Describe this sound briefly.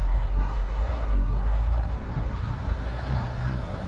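Jeep Wrangler TJ driving along a rough dirt track: engine running with a steady low rumble from the tyres and chassis.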